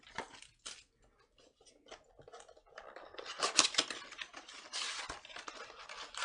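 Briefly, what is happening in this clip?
Cardboard trading-card blaster box being torn open by hand.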